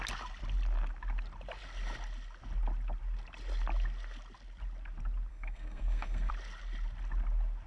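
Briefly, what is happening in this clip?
Water rushing and splashing along a kayak's hull, heard right at the low-mounted camera, with many small splashes and droplets ticking on the housing over a steady low rumble.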